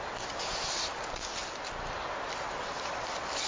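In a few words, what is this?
knife scraping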